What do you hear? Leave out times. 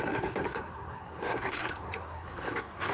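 Irregular clicks, knocks and clatter of objects being handled, coming in quick, uneven succession with a few louder knocks.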